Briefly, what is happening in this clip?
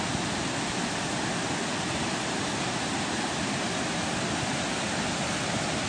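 River water pouring over a low weir in a wide cascade: a steady, unbroken rush of falling water.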